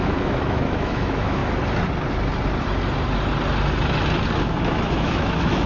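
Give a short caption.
Truck engines running with steady road-traffic noise.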